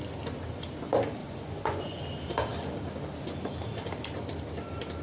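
A spoon stirring thin rice-flour batter in a ceramic bowl, knocking against the bowl in a handful of short, irregular clinks about a second apart.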